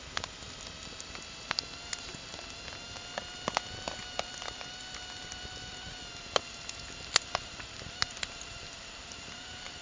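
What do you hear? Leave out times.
Wood campfire crackling.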